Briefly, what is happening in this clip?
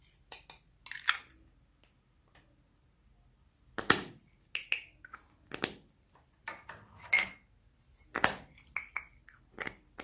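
Small plastic toy containers handled and opened: an irregular string of sharp plastic clicks and short rattles.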